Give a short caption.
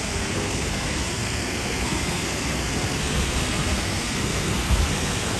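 Steady rushing outdoor noise.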